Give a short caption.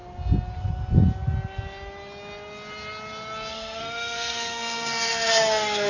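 Electric motor and propeller of a Carbon-Z Scimitar RC flying wing whining in flight: a steady tone that grows louder and rises a little in pitch.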